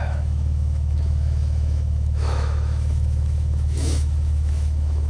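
Steady low hum of an idling SUV engine, with three short breath sounds over it.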